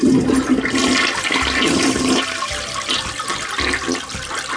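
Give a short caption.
A toilet flushing.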